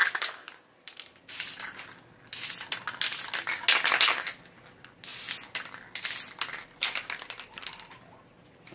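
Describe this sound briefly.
Sheets of magazine paper crinkling and rustling as they are handled over a spray-painted canvas, with irregular clicks, and a couple of short hisses from an aerosol spray-paint can.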